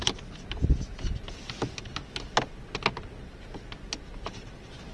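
Hard plastic cover plate of a cabin air filter housing being handled and fitted back over the housing: scattered light clicks and knocks of plastic against plastic trim, at irregular intervals.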